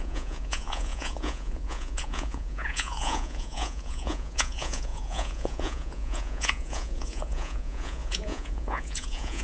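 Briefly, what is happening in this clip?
Close-miked biting and chewing of frozen ice pieces topped with basil seeds: a steady run of sharp crunches and cracks as the ice breaks between the teeth.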